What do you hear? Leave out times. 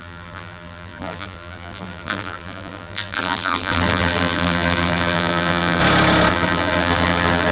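A few wooden knocks.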